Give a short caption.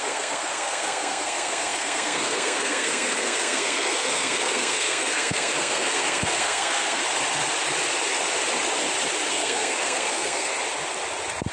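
A shallow stream rushing steadily over rocks and small cascades.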